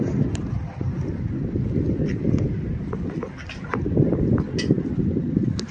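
Wind buffeting the microphone outdoors: an uneven low rumble, with a few faint clicks.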